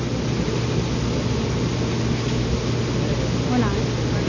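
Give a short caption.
Meat, noodles and vegetables sizzling on a flat-top griddle, a steady hiss with faint voices in the background.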